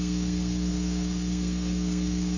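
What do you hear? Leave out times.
Steady electrical hum with an even high hiss and nothing else: the noise floor of a blank recording.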